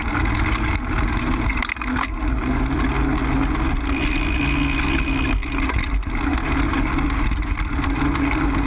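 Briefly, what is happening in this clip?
Mountain bike rolling along a dirt singletrack, heard from a camera mounted on the bike: a steady rumble of wind on the microphone and tyre noise, with a few sharp knocks and rattles of the bike over bumps.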